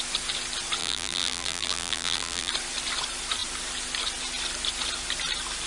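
Young male lion lapping water, a quick run of small wet clicks and splashes, a few a second, over a faint steady hum.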